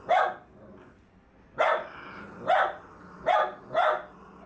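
Dog barking in sharp, single barks: one about a third of a second in, then four more in quick succession from about two seconds in.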